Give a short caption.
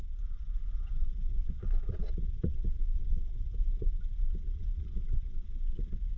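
Low rumble of river water moving around an underwater camera, heard from under the surface.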